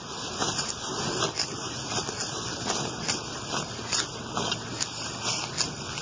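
Cow grazing tall grass, heard close to its mouth: crisp ripping and crunching as it tears mouthfuls free between its lower teeth and upper dental pad, at about two rips a second.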